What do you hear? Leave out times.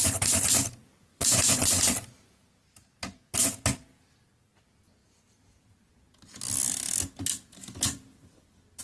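A 1943 Erika 5 Tab portable typewriter being typed on: quick runs of sharp keystroke clacks as the typebars strike the platen.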